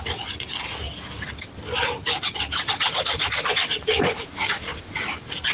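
Hands rubbing and handling paper and cardstock, a run of quick, faint scratchy strokes.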